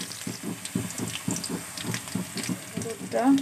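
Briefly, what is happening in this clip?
Sliced onions sizzling and crackling in hot oil in a wok, with a metal spoon stirring and scraping the pan in strokes that come and go.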